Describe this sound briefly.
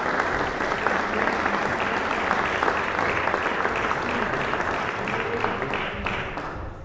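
Congregation applauding, a dense clatter of many hands that starts at once, holds steady.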